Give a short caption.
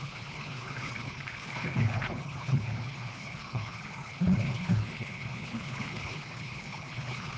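Water rushing and gurgling along a J/24 sailboat's hull as it runs downwind at about 7 knots.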